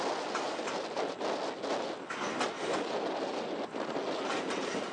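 Historic streetcar running over the rails of an open-deck steel bridge: a steady rumble of steel wheels on rail, broken by frequent, irregular clicks and clatters.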